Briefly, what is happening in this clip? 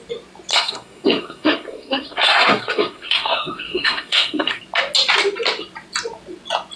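Close-up eating sounds of boiled blue crab and crawfish picked apart by hand: irregular cracks and crackles of shell breaking, with wet smacks and chewing.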